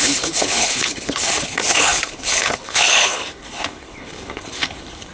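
Handling noises of a side-nod rod and a small hooked fish being brought in by hand: rustling, knocks and clicks, with a short splash-like rush about two and a half seconds in as the fish reaches the surface. A few sharp clicks near the end.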